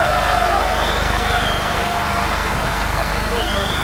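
Crowd noise in a boxing hall: many voices talking at once in a steady din, with a high whistle rising and falling about a second in and again near the end.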